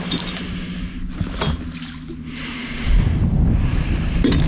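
Wind rushing on the microphone, with a low steady hum that stops about three seconds in and a couple of knocks, the louder one near the end.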